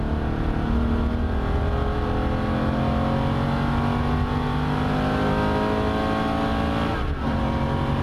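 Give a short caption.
Porsche 993 Carrera 2's air-cooled flat-six accelerating, heard from inside the cabin. Its pitch climbs steadily.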